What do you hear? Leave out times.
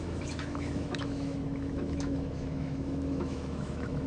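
Steady hum of a fishing boat's electric motor, a few steady tones wavering slightly in pitch, with sharp clicks and knocks of a crappie being handled and put into the livewell.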